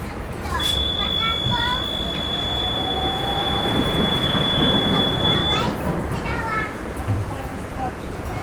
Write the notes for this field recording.
strange sounds in tram #6 while driving downhill